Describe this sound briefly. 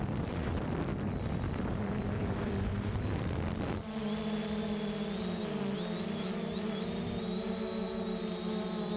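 A 3DR Solo quadcopter's four electric motors and propellers whining steadily, heard through the camera on the drone, with a few slight dips in pitch.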